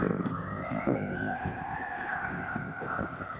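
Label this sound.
fire engine siren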